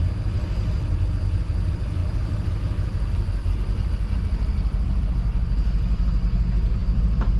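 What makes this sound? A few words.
car engine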